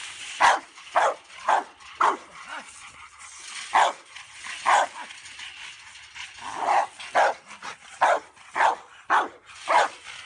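Rottweiler barking repeatedly in short, loud barks, in quick runs with a brief pause near the middle: territorial guarding barks at a stranger at the fence.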